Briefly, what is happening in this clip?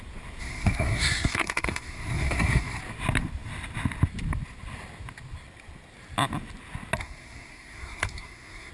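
Kayak paddle strokes splashing and knocking against a whitewater kayak, with sharp knocks in the first part.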